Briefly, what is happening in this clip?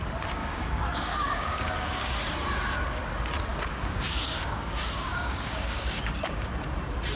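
Aerosol spray paint can hissing in many on-off bursts, short and long, with brief pauses between, as paint strokes are sprayed onto a wall.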